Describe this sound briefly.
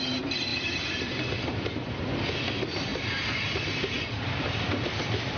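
Diesel locomotive of Romanian class 060-DA (LDE2100), with its Sulzer V12 engine, running as it approaches and growing steadily louder.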